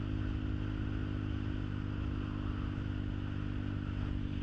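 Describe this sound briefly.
An engine accelerating through the gears.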